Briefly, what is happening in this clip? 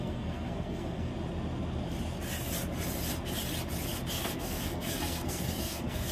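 Sand cloth rubbing back and forth on a copper refrigerant suction line in spells of rapid strokes, cleaning the copper bright before it is cut and brazed. Under it, a steady hum from the running air-conditioning condensing unit.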